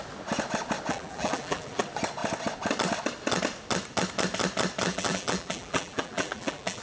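Airsoft gun firing a quick run of semi-automatic shots, sharp cracks about three a second, thickest in the middle and thinning out near the end.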